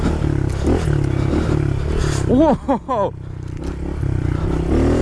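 Small motocross bike's engine running under the rider as it is ridden along a winding dirt trail, the revs rising and falling with the throttle and climbing near the end.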